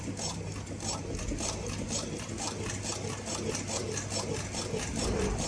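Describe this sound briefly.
CowBoy CB4500 heavy-duty compound-feed walking-foot industrial sewing machine stitching a green extrusion profile onto conveyor belting, its needle and feed clicking rhythmically.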